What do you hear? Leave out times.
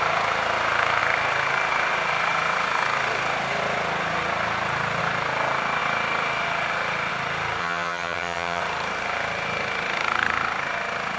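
Eurocopter EC135 helicopter turbine and rotor noise: a police EC135 settling onto the grass and running on the ground, slowly getting quieter.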